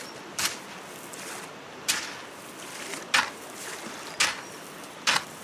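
A hoe blade striking and scraping into wet riverbank gravel and sand, six sharp hits about once a second, over a steady hiss.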